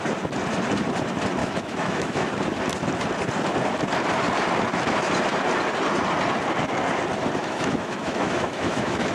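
Ok22 steam locomotive running along the line, heard from its cab window: a loud steady rush of running noise with wheels clicking over the rail joints. The sound fills out briefly around the middle as the engine passes under a road bridge.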